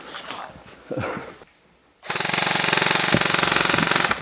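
Airsoft electric rifle firing one sustained full-auto burst of about two seconds, a rapid even rattle that starts about two seconds in and stops shortly before the end.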